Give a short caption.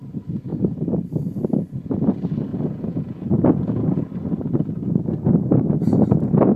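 Dirt bike engine revving unevenly as it climbs a steep, rough single-track hill.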